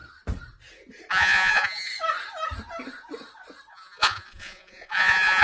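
Men laughing hard, with two loud shrieking bursts of laughter and two sharp slaps.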